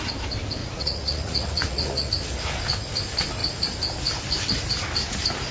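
An insect chirping in a steady high-pitched pulse, about four chirps a second, with faint scattered taps underneath.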